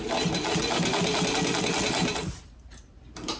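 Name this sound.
sewing machine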